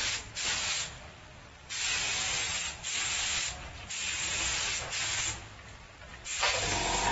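Compressed-air spray gun hissing in about seven short trigger bursts, each a second or less, with brief pauses between, as wood finish is sprayed. Near the end a steady low hum sets in.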